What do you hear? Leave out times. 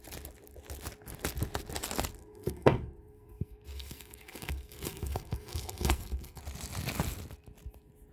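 Plastic shrink-wrap being torn and crinkled off a hardcover book by hand: irregular crackling and tearing.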